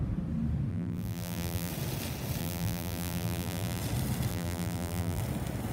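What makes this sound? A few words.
sizzling vegetables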